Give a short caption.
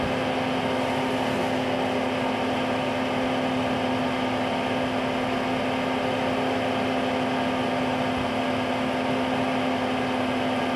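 Chinese diesel air heater's blower fan running at a steady hum of about 2,200 rpm with the fuel pump stopped. This is the shutdown cycle, in which the fan keeps blowing air through to dry out leftover fuel while the glow plug heats.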